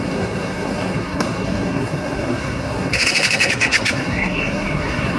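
Eurasian magpie giving its harsh rattling chatter, a fast run of about ten loud clacks lasting about a second, starting about halfway through and followed by a few faint short chirps. This chatter is the magpie's alarm and mobbing call, here aimed at the cat.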